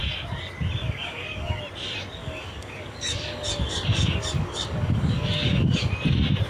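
Wild birds chirping and singing, with a quick run of repeated high notes a few seconds in. A low rumbling noise swells under them in the second half and is the loudest sound.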